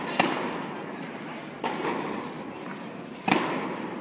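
Tennis rally on an indoor hard court: sharp pops of the ball struck by rackets and bouncing, about every second and a half, each echoing through the hall. The loudest pop comes about three and a half seconds in, from the near player's forehand.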